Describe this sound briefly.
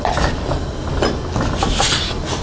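Metal ladle and chopsticks clinking and scraping in a hotpot and against bowls, scattered light taps over a steady low hum.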